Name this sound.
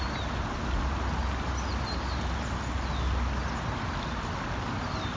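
birds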